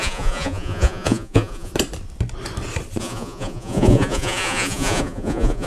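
Cardboard packaging being handled: a printed outer sleeve slid off a graphics-card box, paper scraping and rubbing, with a couple of light taps and louder handling about four seconds in.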